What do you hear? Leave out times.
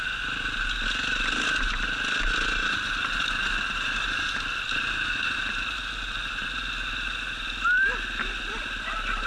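Enduro dirt bike engine running at a steady, even pitch while riding a rough dirt trail, with scattered sharp knocks and clatter from stones and bumps.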